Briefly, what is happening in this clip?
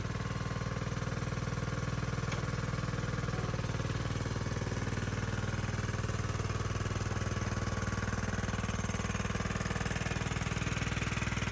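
Kubota T1670 riding lawn tractor's engine running steadily at a constant pitch.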